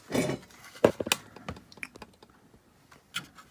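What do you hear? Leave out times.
Handling noise from fingers moving the wiring inside the opened case of an 858D hot air rework station: scattered clicks, taps and scrapes.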